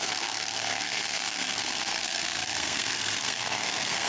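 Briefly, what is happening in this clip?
Several chain-stock demolition derby cars' engines running and revving at once, their pitches rising and falling over and over and overlapping.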